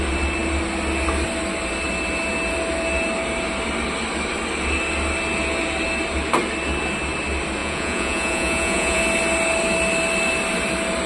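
Steady hum of a household appliance running, holding a few constant tones over an even whirring noise, with a single light click about six and a half seconds in.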